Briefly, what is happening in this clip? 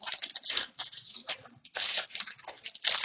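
Hands opening a trading-card pack and handling the cards: a stream of quick, irregular crinkles and clicks from the wrapper and card stock.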